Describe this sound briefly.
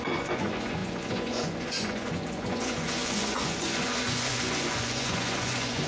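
Spinach sizzling in a frying pan on a gas stove, with several clicks and knocks of a utensil stirring against the pan.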